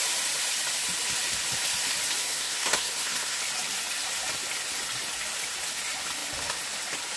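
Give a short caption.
Food sizzling in a hot pan over a wood fire: loudest as it starts and slowly dying down.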